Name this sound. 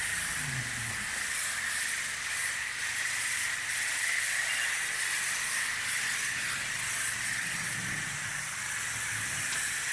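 pressure washer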